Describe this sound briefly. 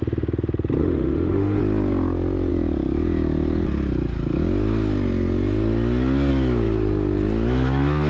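Gas Gas EX250F four-stroke single-cylinder dirt bike engine under race load, its pitch rising and falling over and over as the rider works the throttle and gears.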